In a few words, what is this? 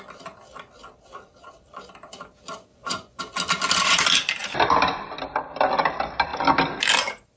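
marble run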